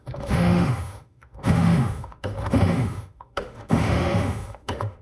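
Hand-held immersion blender pureeing soft slow-cooked apples, run in repeated bursts of about a second each with short pauses between.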